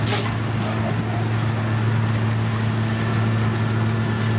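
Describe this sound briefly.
Diesel engines of a paver and a tipping dump truck running steadily, a constant low hum, with a few sharp clicks.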